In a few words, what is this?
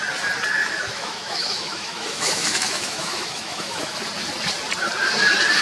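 animal call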